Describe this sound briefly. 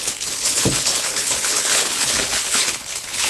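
Clear plastic packaging bags crinkling and rustling as they are handled and pulled out of a cardboard box.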